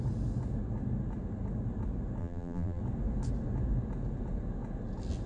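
Steady low rumble of engine and road noise heard from inside a car's cabin as it drives through a right turn, with one brief click about three seconds in.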